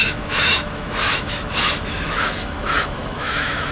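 Rhythmic puffing breaths, about seven short blown-out breaths roughly every half second or so: the paced breathing taught in a pregnancy breathing course, used to get through the pain.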